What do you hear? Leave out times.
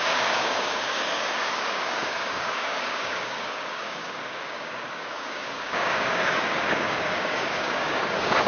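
Outdoor noise of wind on the microphone mixed with road traffic, in several clips cut together.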